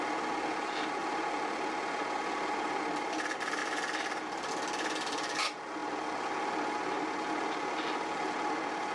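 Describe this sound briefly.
An 8mm film projector running, its motor whirring and the film transport clattering steadily.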